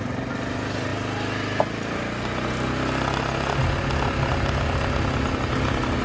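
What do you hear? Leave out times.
Engine of a Polaris side-by-side utility vehicle running as it drives along a dirt track.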